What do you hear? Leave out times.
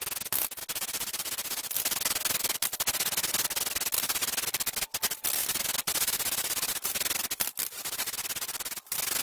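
Aerosol spray can of Rust-Oleum Rust Reformer hissing as it coats a steel transmission cross member. The long sprays are broken by short pauses.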